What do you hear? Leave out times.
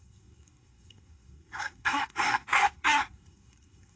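Wild turkey hen yelping.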